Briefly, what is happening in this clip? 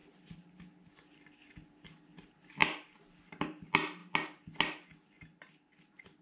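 Kitchen knife scraping inside a mackerel's opened belly against a plastic cutting board, cleaning out the blood and black membrane.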